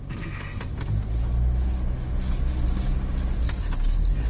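Off-road 4x4's engine running steadily under load as it crawls along an overgrown track, getting louder about a second in, with grass and twigs swishing and scraping against the bodywork.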